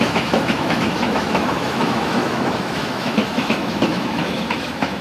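Passenger carriages of a train rolling past, their wheels clicking over the rail joints in an irregular clickety-clack over a steady rumble, fading as the last carriage draws away.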